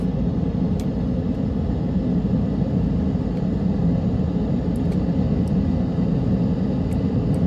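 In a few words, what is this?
desoldering gun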